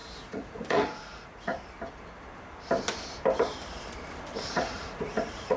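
Irregular light knocks and clicks of flat metal pieces being set down and shifted on a drill press's metal table, the loudest about a second in. The drill press motor is not running.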